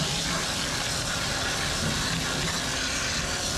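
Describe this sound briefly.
High-pressure water jet from a spray wand washing leftover concrete off a concrete mixer truck's chute: a steady, loud hiss of spray over a low rumble.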